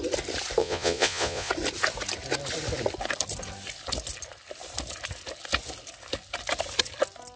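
Heavy stone pestle grinding a wet mash of mint, tomato, coconut and chillies in a granite mortar (ural): irregular crunching and gritty stone-on-stone scraping, busiest in the first half and thinning out later.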